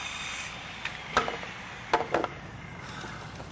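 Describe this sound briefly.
Crows cawing: several short, harsh calls, some in pairs.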